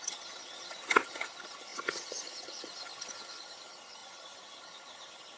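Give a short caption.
Birds singing in fast repeated trills and chirps over a faint outdoor background.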